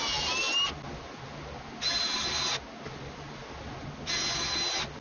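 Cordless drills running in three short bursts, each a high-pitched whine lasting under a second, as screws are driven and holes drilled into a wooden drawer box.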